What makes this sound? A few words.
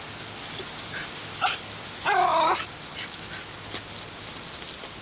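dog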